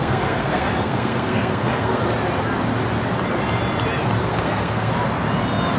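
Steady rushing background noise with faint, indistinct voices underneath.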